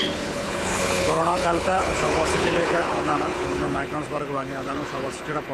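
Road traffic passing, a steady motor drone under a haze of road noise, with people talking over it throughout.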